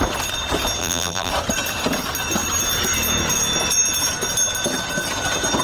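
Bullock carts rolling along a paved road: wooden spoked wheels rumbling and rattling, bullocks' hooves clopping irregularly, and bells ringing steadily over the top.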